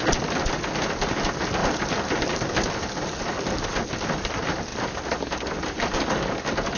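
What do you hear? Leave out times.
Rain pattering on a stopped car's windshield and roof, heard from inside the cabin: a loud, dense hiss full of individual drop hits.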